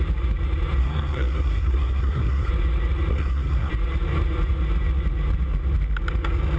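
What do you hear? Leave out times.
Steady wind buffeting and road rumble picked up by a camera on a moving road bike's handlebars.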